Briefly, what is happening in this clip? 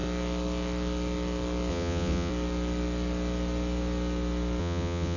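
Steady electrical mains hum, a low buzz with many evenly spaced overtones, unchanging throughout.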